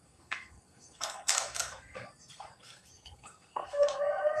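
Light clicks and rustles as fried food is picked out of a basket into paper boxes. About four seconds in, a rooster crows once in one long, steady call.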